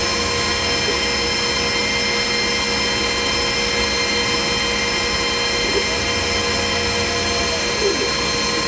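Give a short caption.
Glowforge CO2 laser cutter running mid-cut.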